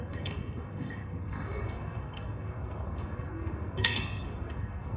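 Light clinks of cutlery and dishes at a meal, with one sharper clink about four seconds in.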